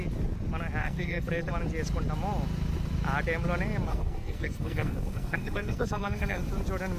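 Steady low rumble of motorcycles riding along a rough road, with a person's voice over it throughout.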